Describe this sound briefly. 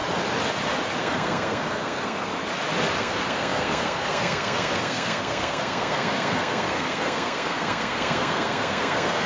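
Small ocean waves breaking and washing up a sandy beach: a steady rushing surf that ebbs briefly now and then.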